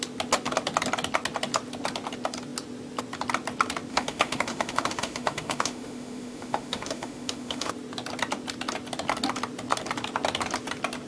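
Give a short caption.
Typing on a computer keyboard.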